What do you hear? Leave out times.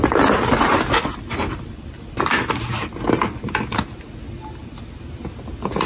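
A plastic snack pouch crinkling and rustling as it is handled, in several short bursts.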